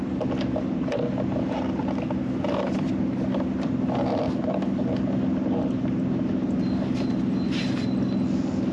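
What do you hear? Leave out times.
A steady low mechanical hum with several pitches, from a motor running without pause.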